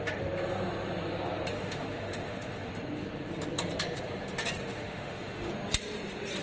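Light metallic clicks and taps from hands handling a cable connector and the stainless-steel parts of a bottle-collecting turntable, with one sharp knock about five and a half seconds in, over a steady low hum.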